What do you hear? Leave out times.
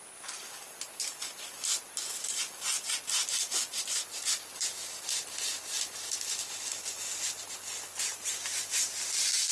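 Sharp knife blade cutting and scraping through polystyrene foam.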